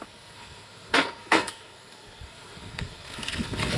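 Hammer driving nails into a wooden beehive deep box: three sharp blows in the first second and a half and a lighter tap a little later. Near the end comes a louder scraping, rustling sound as the wooden box is shifted and handled.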